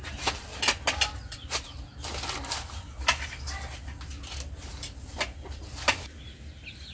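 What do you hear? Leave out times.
Irregular sharp knocks and clatter over a low rumble, with birds chirping now and then.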